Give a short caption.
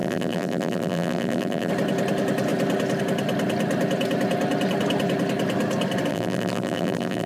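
Small boat's engine running steadily while the boat moves across open water.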